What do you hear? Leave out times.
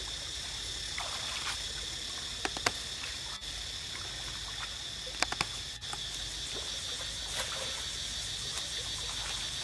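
Water trickling and splashing as macaques move through a shallow pool, with several sharper splashes. A steady high insect drone sounds behind the water.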